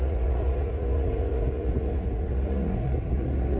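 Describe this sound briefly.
Side-by-side UTV engine running under way, its pitch rising and falling again and again as the throttle changes, over heavy wind buffeting on the microphone.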